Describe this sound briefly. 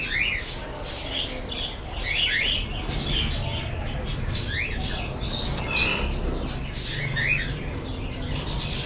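Small birds chirping in the background.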